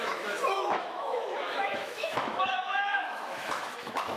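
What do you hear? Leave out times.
Indistinct spectators' voices calling out and chattering, broken by a few sharp thuds of feet or bodies on a wrestling ring's canvas.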